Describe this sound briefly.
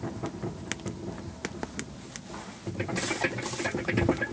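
A wet cloth scrubbing a wooden table top in quick back-and-forth strokes, rubbing with a squeaky note.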